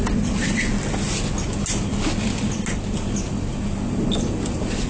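A few short, sharp metal clicks of a small open-end wrench and hand handling against a Dahon folding bike's handlepost hinge. The loudest click comes about two seconds in, with two close together near the end.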